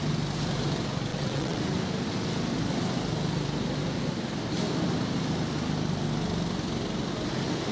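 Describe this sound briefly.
Several go-kart engines running and revving together in an indoor kart hall, a steady loud engine din.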